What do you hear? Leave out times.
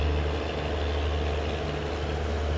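Heavy railway diesel engine running beside a standing passenger train.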